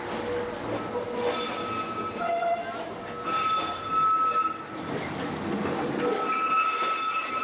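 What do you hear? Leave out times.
Rack railway railcar running through curves.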